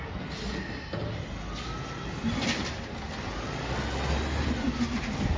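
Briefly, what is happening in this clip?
Autocar ACX garbage truck's engine running at low speed.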